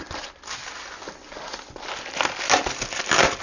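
Silver foil packaging crinkling as hands unwrap it, with two louder crinkles in the second half.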